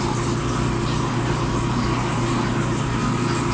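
Steady low mechanical hum with a faint higher whine, unchanged throughout.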